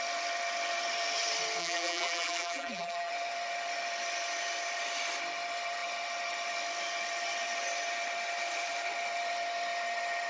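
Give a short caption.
Wood lathe running with a steady motor whine over a rubbing hiss from the spinning wooden chair leg.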